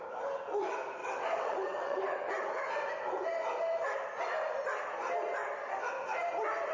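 Many kennelled dogs barking and yipping at once in a steady, unbroken, overlapping din.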